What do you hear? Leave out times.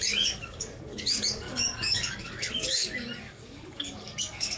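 A cageful of peach-faced lovebirds chattering together: many overlapping high chirps and squeaks, with scattered sharp clicks, over a low hum.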